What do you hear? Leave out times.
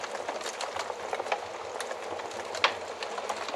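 Fireplace fire crackling softly: a faint steady hiss with scattered pops and snaps.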